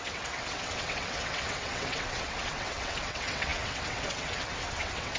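Heavy rain falling on a wet paved yard: a steady hiss with scattered sharp taps of individual drops.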